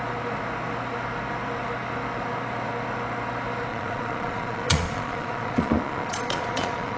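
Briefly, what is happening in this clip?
A steady hum of shop equipment, with a faint level whine at two pitches.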